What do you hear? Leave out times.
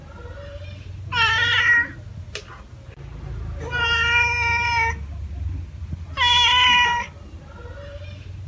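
Tabby cat meowing repeatedly.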